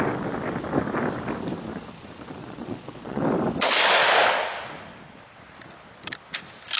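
A single shot from a Mosin Nagant bolt-action rifle (7.62×54R) about three and a half seconds in: a sharp, very loud crack with a tail that fades over about a second. Two short, sharp clicks follow near the end.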